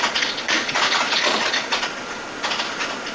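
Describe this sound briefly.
Typing on a computer keyboard: rapid, irregular key clicks in uneven flurries, some strokes much louder than others.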